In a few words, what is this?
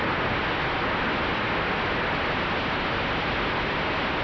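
RC glider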